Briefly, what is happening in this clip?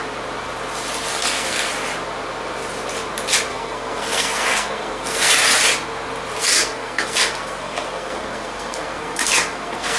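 A brush stroking and dabbing wet liquid waterproofing membrane onto fiberglass mesh tape along a shower's wall-to-floor corner.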